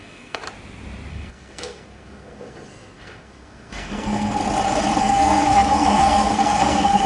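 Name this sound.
hand tools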